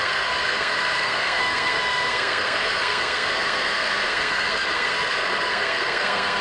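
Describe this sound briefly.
Radio static: a steady hiss with faint whistling tones running through it.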